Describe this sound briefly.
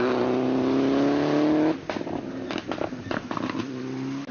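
Rally car engine revving hard up through the gears and lifting off for the bends, its pitch climbing and dropping again and again as it passes and heads away.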